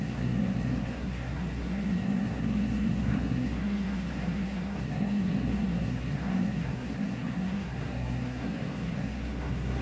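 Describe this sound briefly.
A steady, unchanging low hum over a background hiss, with no distinct events.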